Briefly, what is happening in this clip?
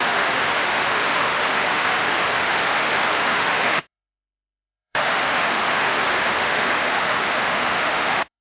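Heavy downpour: a steady, even rush of rain.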